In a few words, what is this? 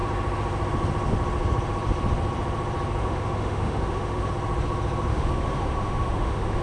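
air compressor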